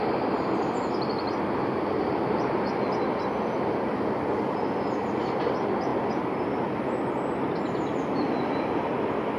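Steady outdoor background rush, unchanging in level and without rhythm, with faint high bird chirps scattered through it.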